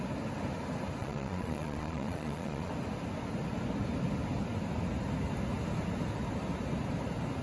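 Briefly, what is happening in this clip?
Ocean surf: a steady, deep rush of waves breaking offshore, with shallow water washing across the sand and around the rocks.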